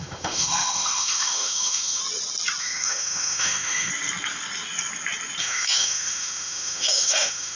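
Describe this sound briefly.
Chicken kebab pieces deep-frying in hot oil in a kadai.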